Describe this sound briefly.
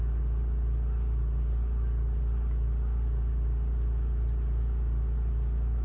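Steady low machine hum at an even level throughout, like a running appliance motor.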